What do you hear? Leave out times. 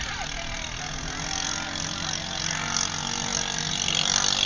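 Drag-racing boat's engine running at speed across the water, mixed with crowd voices.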